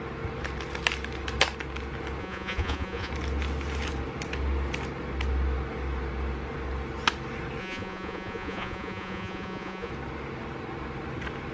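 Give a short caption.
Thin paper notebook inserts handled on a table: soft paper rustles and a few sharp taps and ticks.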